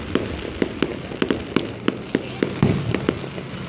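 Aerial fireworks popping and crackling: an irregular string of sharp pops, about three a second, with one louder bang about three seconds in.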